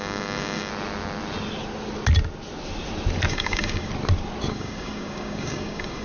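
A sharp knock on the camera about two seconds in, then a few lighter clicks and taps, as a cat noses and sniffs right up against the lens.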